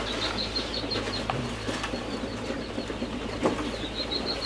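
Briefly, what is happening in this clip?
A crowd of partridge chicks peeping in quick runs of short, high notes over constant rustling and scratching. A steady low hum runs underneath.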